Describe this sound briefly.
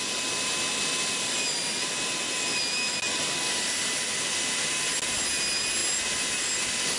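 High-speed air-turbine dental handpiece whining as its bur cuts a model tooth, over the hiss of its water spray. The whine wavers in pitch.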